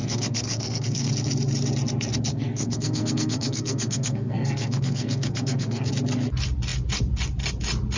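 A small hand brush scrubbing corrosion off a model train truck side frame in rapid back-and-forth strokes, which grow louder and sharper near the end.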